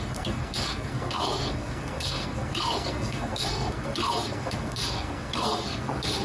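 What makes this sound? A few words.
wok ladle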